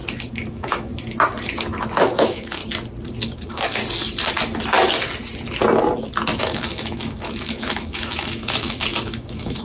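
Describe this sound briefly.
Packaging crinkling and rustling as it is opened and pulled away from a shipped plant, in irregular handling bursts.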